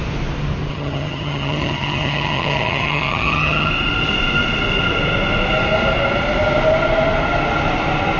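Dubai Metro train running, an electric whine over a steady low rumble. The whine rises in pitch about two and a half to three and a half seconds in and then holds, and a second, lower whine rises a few seconds later.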